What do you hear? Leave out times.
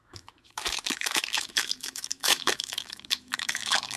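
A few faint clicks.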